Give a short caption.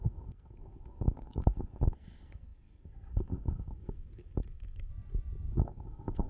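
Irregular low rumbles and bumps on the camera's microphone, coming in clusters, the kind made by wind buffeting or handling of the camera.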